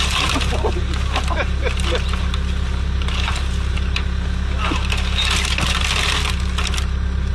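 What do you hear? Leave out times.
Hyundai HX145 excavator's diesel engine running steadily, under the crackling and rustling of dry grass and brush and scattered knocks as a corrugated plastic drainage pipe is wrestled down into a ditch.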